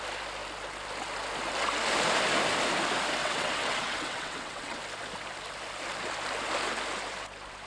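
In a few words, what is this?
sea waves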